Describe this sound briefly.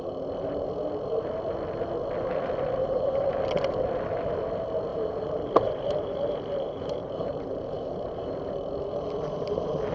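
Bicycle riding noise picked up by a bike-mounted camera: tyres rolling on a paved path with wind on the microphone, the hum rising and falling with speed. A few sharp clicks from bumps or the bike's parts.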